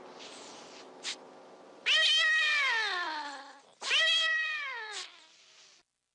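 Domestic cat yowling twice: two long, drawn-out cries, the first about two seconds in and the second about two seconds later, each sliding down in pitch.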